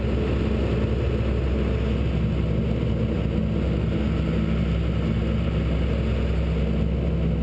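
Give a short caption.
An engine running at a steady speed: a constant low hum that neither rises nor falls, with a wash of noise over it.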